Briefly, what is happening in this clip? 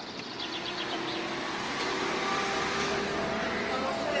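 Steam roller and its towed living van rolling slowly over a small bridge.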